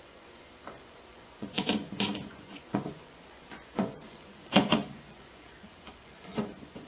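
A series of irregular knocks and clatters, a cluster of them early on and then single ones spaced about a second apart, the loudest a little before the five-second mark.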